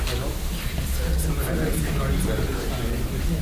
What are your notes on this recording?
publikum vor film vorführung im rahmen der emaf 2008, project: social ambiences/ listen to the people - in & outdoor nearfield recordings